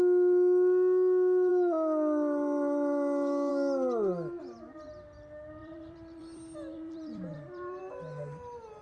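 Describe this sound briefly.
Gray wolf howling at close range.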